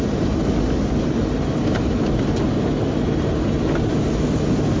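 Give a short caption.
Automatic tunnel car wash heard from inside the car.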